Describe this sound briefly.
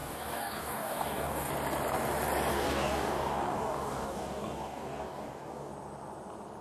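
A motor vehicle passing by.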